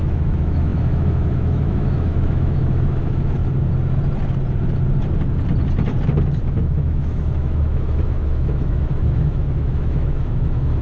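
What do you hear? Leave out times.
Heavy rigid truck's diesel engine pulling hard under a heavy load, a steady low drone.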